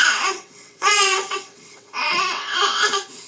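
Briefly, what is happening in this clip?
A baby babbling and fussing in a run of short, high-pitched vocal sounds.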